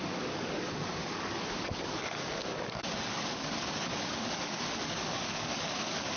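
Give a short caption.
Steady rushing of a waterfall close by.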